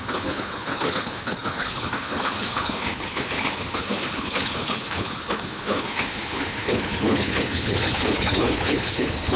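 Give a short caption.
Narrow-gauge train running, with a hiss and a rhythmic clatter.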